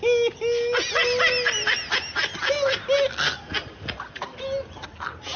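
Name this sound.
man's voice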